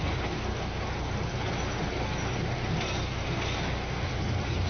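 Passenger train moving slowly, heard from on board: a steady low rumble of the running train, with a single sharp clank about three seconds in.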